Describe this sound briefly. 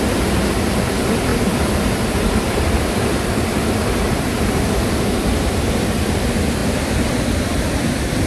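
Cheonjiyeon Falls pouring into its plunge pool: a steady, dense rush of falling water.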